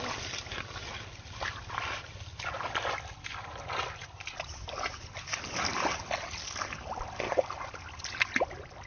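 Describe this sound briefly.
Bare feet squelching and splashing through shallow water and mud in uneven steps.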